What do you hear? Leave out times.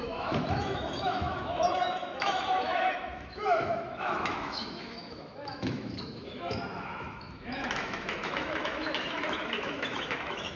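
A basketball being dribbled and bouncing on a hardwood gym floor, under indistinct voices of players and spectators, all echoing in a large gym.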